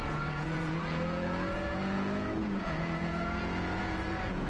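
Rally car engine heard from inside the cabin, accelerating hard through the gears: its pitch climbs, drops at an upshift about two and a half seconds in, climbs again and drops at another upshift near the end.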